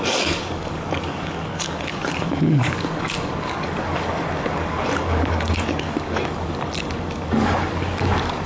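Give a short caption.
Close-miked chewing and mouth sounds of a person eating roast lamb, with scattered small clicks and a few short noisy bursts over a low steady hum.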